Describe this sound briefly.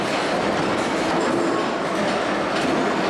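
Metalworking factory machinery running with a loud steady din and frequent metal clanks and clatter.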